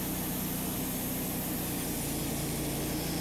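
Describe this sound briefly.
Wood-Mizer portable bandsaw sawmill's engine running steadily, warming up before the first cut, its pitch shifting slightly a few times.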